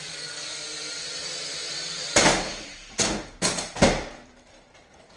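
Small toy quadcopter's propellers whining steadily in flight. About two seconds in, a loud crash, then three more knocks over the next second and a half as it comes down, after which the whine is gone.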